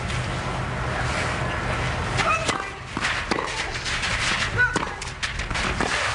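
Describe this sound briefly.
Tennis ball struck by rackets and bouncing on court during a rally.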